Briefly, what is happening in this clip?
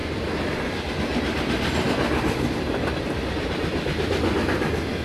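Covered hopper cars of a freight grain train rolling past: a steady rumble of steel wheels on rail with a rapid clickety-clack over the rail joints, swelling and easing as the cars go by.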